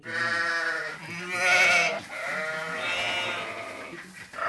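Sheep bleating: several long, wavering bleats one after another, the loudest about one and a half seconds in.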